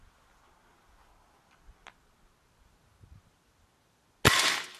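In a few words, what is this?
air rifle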